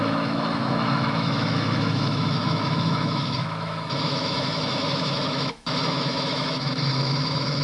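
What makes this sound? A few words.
aircraft engine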